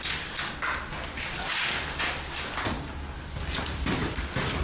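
A caulking gun being worked along a wall joint, squeezing out acoustic sealant, with a few brief clicks and scrapes.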